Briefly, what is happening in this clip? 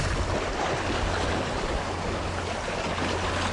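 Sea waves washing against the jetty rocks in slow surges that swell and ease, with wind buffeting the microphone.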